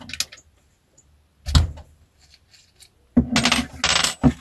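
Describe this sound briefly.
Handling noise of small tool parts: irregular clicks, clinks and rustles as hands rummage in a plastic tool case, set small metal pieces down on a wooden table and handle a card package while swapping the cutting attachment on a rotary tool. The rotary tool itself is not running.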